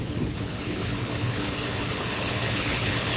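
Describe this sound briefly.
Masala paste in hot oil sizzling and bubbling in a nonstick pan, a steady hiss as the small amount of added water boils off until the oil separates.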